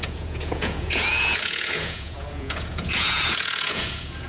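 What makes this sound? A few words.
impact wrench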